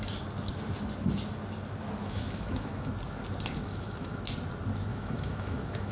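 Hot oil sizzling steadily around pampushky donuts deep-frying in a pan, with a few light clicks scattered through.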